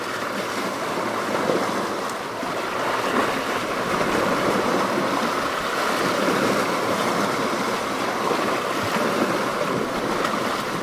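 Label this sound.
ocean waves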